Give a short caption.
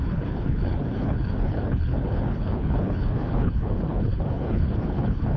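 Wind rushing over the onboard camera's microphone, with the hum of a track bike's tyres on the wooden velodrome boards, as the bike is ridden flat out.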